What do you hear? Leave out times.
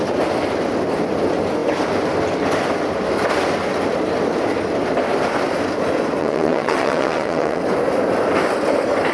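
A train of rail-carrying flat wagons rolling past close by, its wheels rumbling steadily on the track with scattered clacks over the rail joints.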